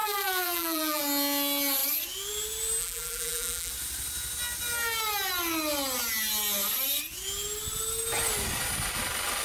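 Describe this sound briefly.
Cordless Dremel rotary tool with a cutting disc, spinning at high speed and cutting into a plastic fender flare.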